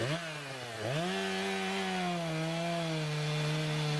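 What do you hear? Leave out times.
Echo CS-590 Timber Wolf two-stroke chainsaw at full throttle, bucking a white oak log, its pitch sagging briefly now and then as the chain bites into the wood.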